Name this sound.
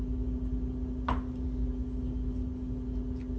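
machine hum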